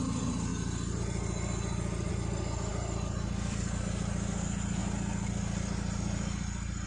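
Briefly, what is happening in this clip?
2008 Hyundai Tucson's gasoline engine idling with the air conditioning on, driving its newly fitted AC compressor by the belt.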